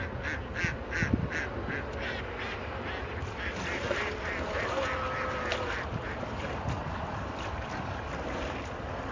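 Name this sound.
bird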